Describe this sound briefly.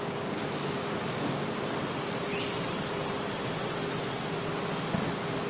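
Steady, high-pitched, unbroken chorus of singing insects in a summer meadow.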